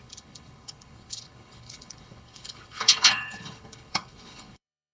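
Light metal clicks and clinks as a bolt is handled and fitted into a clip on the metal underseat storage box and seat bracket. About three seconds in there is a louder cluster of clinks with a short ring, then a single sharp click. The sound then cuts out.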